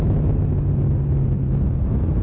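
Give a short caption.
KTM 890 Duke R's 889 cc parallel-twin engine running steadily while riding, loud.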